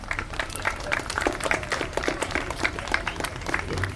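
A small crowd applauding: many scattered hand claps that thin out near the end.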